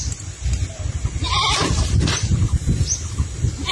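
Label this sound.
goat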